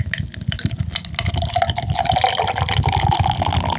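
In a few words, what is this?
beer pouring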